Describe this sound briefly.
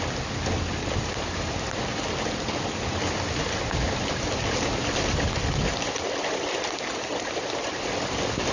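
Steady rain falling, with scattered sharp drop hits close by.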